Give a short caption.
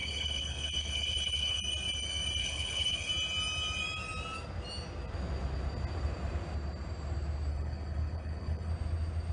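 Israel Railways double-deck passenger train moving slowly past.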